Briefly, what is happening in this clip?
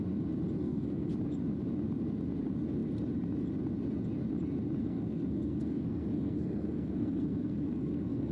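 Steady, loud cabin noise of a Boeing 737-800 climbing after takeoff: the CFM56 turbofan engines and rushing airflow, heaviest in the low range, with a faint steady whine over it.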